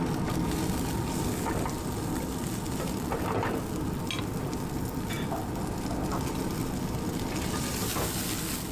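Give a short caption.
Diced pork searing in a cast-iron frying pan over a gas burner: steady sizzling with the burner's low rumble beneath.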